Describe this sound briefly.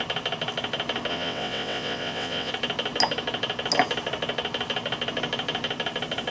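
Magnetic stirrer's motor humming steadily while it mixes a sodium hydroxide solution.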